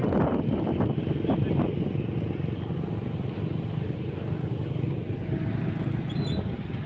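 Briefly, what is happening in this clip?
Motorcycle engine running steadily while riding along a dirt track.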